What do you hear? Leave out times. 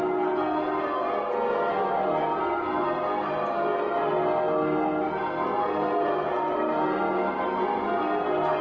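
A ring of church bells being change-rung by hand ropes, the bells striking one after another in a steady unbroken sequence, heard from the ringing room below.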